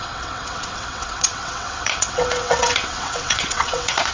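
Sliced onion sizzling in hot olive oil in a frying pan as the pieces go in, a steady frying hiss with scattered crackling pops and a few light clinks.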